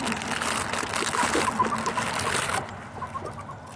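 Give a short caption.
Backyard chickens clucking while they peck at crackers on the ground.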